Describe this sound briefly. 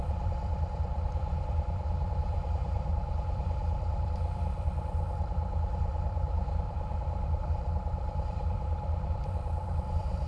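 Engines of a catamaran water bus running steadily under way, a constant low drone with a steady hum above it.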